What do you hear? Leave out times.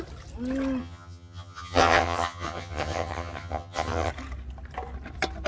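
Clattering knocks and clicks of empty plastic bottles and an aluminium basin being handled and set down on the ground, with a few ringing metallic clinks from the basin later on. A steady low rumble runs underneath.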